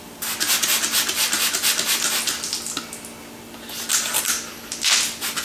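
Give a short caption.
Hand spray bottle of sanitizer spritzing a rubber bung in several short hissing bursts. Before that comes a longer crackly, rattling hiss.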